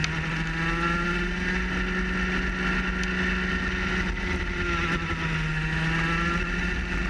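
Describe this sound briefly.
Vortex ROK two-stroke kart engine running at high revs, heard onboard the kart.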